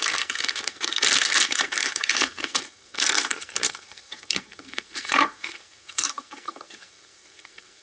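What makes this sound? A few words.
foil packet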